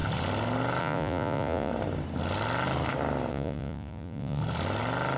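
1955 Ford Thunderbird's 292 cubic-inch Y-block V8 revved three times from idle through its stock exhaust, which exits through the rear bumper guards, the note climbing and falling back each time.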